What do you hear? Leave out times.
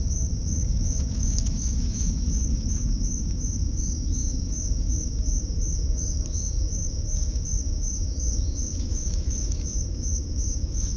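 A cricket calling: a steady, high-pitched chirping with an even pulse, running unbroken over a low background hiss.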